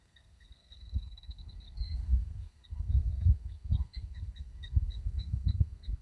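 Birds calling: a thin high whistled note held for nearly three seconds, then a run of short high notes about three a second, with fainter lower warbling calls between. An uneven low rumble on the microphone, strongest in the second half, is the loudest sound.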